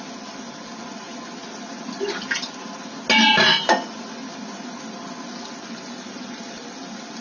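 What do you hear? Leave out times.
Steel kitchen utensils clinking.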